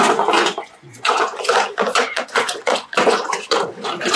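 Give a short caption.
Dishes being washed by hand in a plastic basin: a metal bowl and plastic cups clattering and scraping in quick, irregular bursts.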